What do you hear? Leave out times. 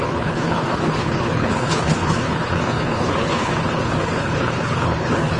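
Electric circulator fan running steadily, a constant hum.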